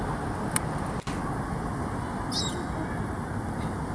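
Steady rumbling outdoor background noise. It drops out for an instant just after a second in, and a short high wavering chirp sounds about two and a half seconds in.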